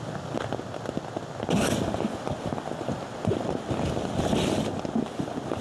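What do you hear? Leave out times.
Heavy rain pattering steadily and densely on a surface.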